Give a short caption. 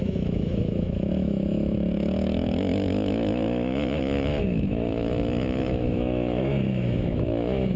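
Kawasaki KX250F four-stroke single-cylinder motocross engine, heard from on the bike, revving up and falling back over and over as it is ridden hard on a dirt track.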